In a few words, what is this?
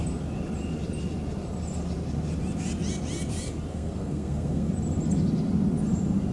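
bird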